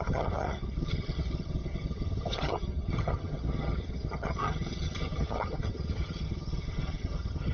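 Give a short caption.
Enduro dirt bike running on a rough trail, with a steady low rumble and many knocks and rattles from the ride.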